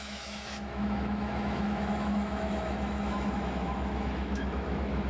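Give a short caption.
Freight train passing close by, led by EMD SD70M diesel locomotives with a steady engine drone.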